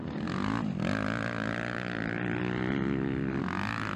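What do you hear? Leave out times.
Four-stroke motocross bike engines revving hard through a corner, the pitch rising and falling again and again as the riders work the throttle.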